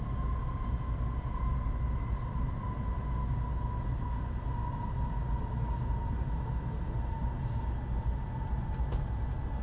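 Cabin running noise of a Kamome Shinkansen train (N700S) at speed: a steady low rumble from wheels and track, with a thin whine on top that drifts slightly lower in pitch.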